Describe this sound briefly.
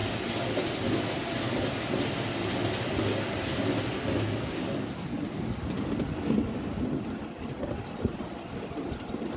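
Ride-on miniature railway train running along the track, heard from on board: a continuous rumble and rattle of the wheels on the rails.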